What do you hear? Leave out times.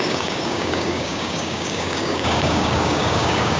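Small birds chirping intermittently over a steady outdoor hush.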